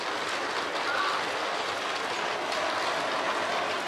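Steady, even running noise of a passenger train standing at a station platform.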